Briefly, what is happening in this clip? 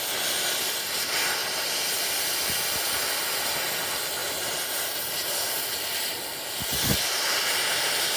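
Gas torch flame hissing steadily as it heats a bolt red-hot in a bolt hole of a dirt pan's cutter blade, to burn the bolt out.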